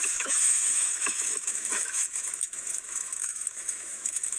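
Steady hiss with scattered faint crackles and clicks.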